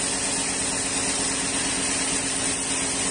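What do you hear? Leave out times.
Band sawmill running steadily, its motor and band blade giving a constant mechanical drone with a high hiss.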